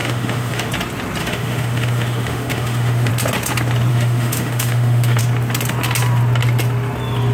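A steady low hum that swells slightly near the end, with scattered light footsteps on brick pavers.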